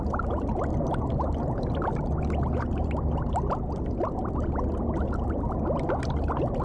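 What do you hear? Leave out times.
Underwater water ambience: steady bubbling, with many small bubbles over a constant low rumble. It sounds dull and muffled, with little treble.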